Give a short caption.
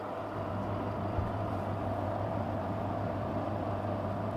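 Silvercrest tower fan running with its oscillation switched on: a steady whir of moving air and motor, with a low hum underneath. It is not a quiet fan.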